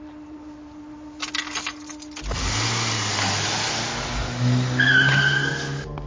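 Car pulling away hard: engine revving with a loud rush of noise, and a short tyre squeal about five seconds in. A few sharp clicks come just before, about one and a half seconds in.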